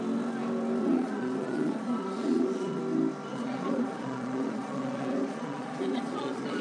Randers C, Randers, Danmark - Marketday
From a weekly market day in the center of Randers. People is buying Honey, flowers and vegestables and cheese.